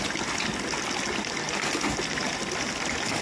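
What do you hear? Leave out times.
Steady trickling of shallow water in a nearly drained fish pond, with faint small splashes and ticks scattered through.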